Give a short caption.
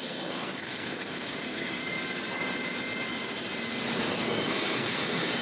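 Steady industrial machinery noise from a running particleboard production line's press loading racks and roller conveyors, with a constant high-pitched hiss over a broad rumble.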